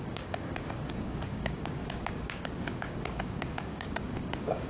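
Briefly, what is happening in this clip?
Hands kneading and working a lump of wet mud-clay.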